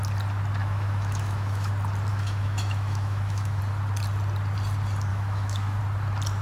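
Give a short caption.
Eating rice and curry by hand: soft wet clicks and smacks of fingers working the rice and of chewing, over a steady low hum.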